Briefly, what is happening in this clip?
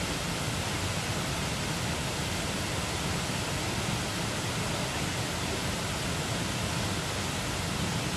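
Steady, dense rush of falling water: a waterfall of about 20 metres plunging into a rocky pool.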